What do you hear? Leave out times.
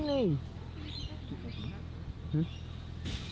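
Small birds chirping in the background.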